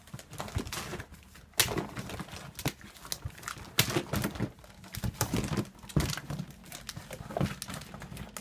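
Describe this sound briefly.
Plastic storage bin and the wrapping-paper rolls inside it rustling and crinkling, with irregular scrapes and knocks, as a small dog clambers into the bin and turns around in it.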